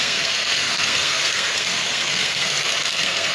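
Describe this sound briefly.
Model freight train rolling past on the layout track.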